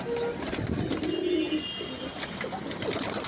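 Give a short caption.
A flock of domestic pigeons cooing over and over while they feed on grain, with many small clicks of beaks pecking.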